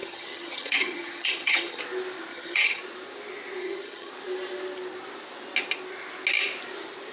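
Hands handling marinated pomfret on a ceramic plate: a few sharp clicks and knocks against the plate, loudest about six and a half seconds in, over a faint steady hum.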